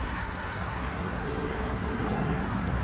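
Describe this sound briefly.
Outdoor ambience: a steady low rumble.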